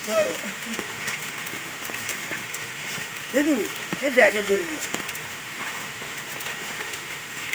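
Steady rain pattering into a shallow puddle on wet ground, with many small drop ticks. Short gliding vocal calls break in about half a second in and twice around three and a half to four and a half seconds in.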